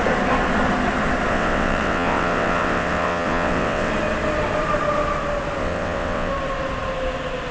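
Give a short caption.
Sapporo Municipal Subway 9000-series rubber-tyred train running in the tunnel, a dense steady rumble.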